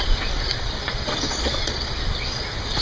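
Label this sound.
birds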